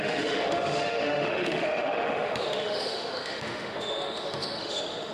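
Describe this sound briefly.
Basketball being dribbled on a hardwood court, with players calling out to each other.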